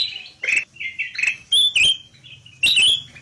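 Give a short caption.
Ruby-throated bulbuls (kutilang emas) calling noisily: a dense run of short, chirping calls.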